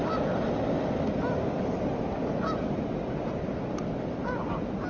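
Wren model jet turbine of a radio-controlled Bluebird boat running on the water, a steady jet rush with a faint high whine that fades out about two seconds in. Geese honk about five times over it.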